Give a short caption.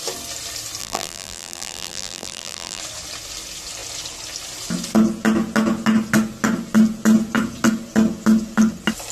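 Sliced onions sizzling as they fry in oil in an aluminium pot, with a steel spoon knocking and scraping against the pot as they are stirred.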